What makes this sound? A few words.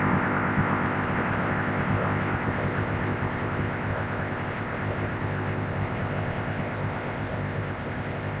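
engine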